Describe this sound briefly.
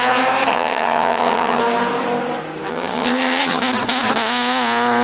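A Mercedes-Benz CLK AMG DTM (C209) race car's naturally aspirated 4.0-litre V8 running on track, revving up and down through the gears.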